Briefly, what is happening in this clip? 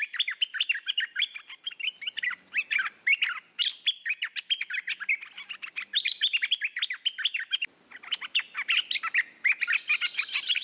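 Bulbuls (merbah lekir) calling back and forth, a dense, almost unbroken stream of quick chirping notes with a few short pauses.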